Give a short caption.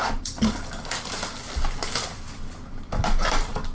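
Upper Deck hockey card blaster boxes and packs being opened by hand: cardboard and pack wrappers tearing and crinkling, and cards rubbing and sliding against each other, in irregular bursts.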